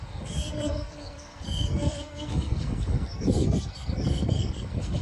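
Small birds chirping again and again in short, high notes, over a gusty low rumble of wind on the microphone that eases off about a second in.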